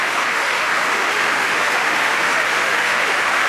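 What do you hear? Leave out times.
Large audience applauding.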